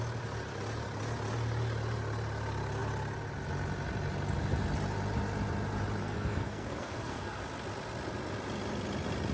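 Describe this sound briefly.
Tractor diesel engine started with the key.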